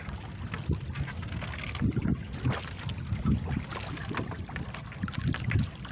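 Gusty wind rumbling on the microphone, with scattered small clicks and rustles as a gill net is hauled by hand over a boat's side rail.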